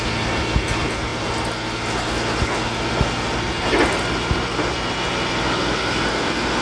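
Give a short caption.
Renault R312 city bus heard from inside the passenger cabin.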